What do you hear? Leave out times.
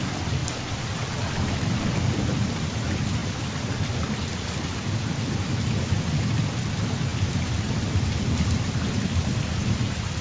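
Heavy rain pouring steadily, with thunder rumbling low underneath and swelling and fading several times.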